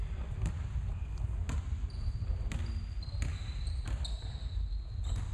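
Basketball bouncing on a hardwood gym floor, a sharp thud about once a second, with short high squeaks of sneakers over a steady low rumble of the hall.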